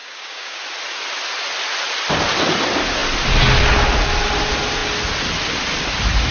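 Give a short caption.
Rain and thunder.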